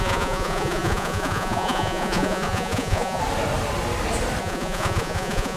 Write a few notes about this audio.
Biblioteca Universidad de Medellín, día soleado. Sonido tónico: Conversaciones lejanas. Señal sonora: Conversación cercana, sillas, pito y gritos lejanos de partido de fútbol. Tatiana Flórez Ríos - Tatiana Martínez Ospino - Vanessa Zapata Zapata